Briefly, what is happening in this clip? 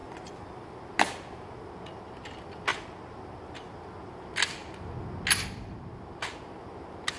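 A series of short, sharp clicks, about half a dozen at irregular intervals, over a steady low background.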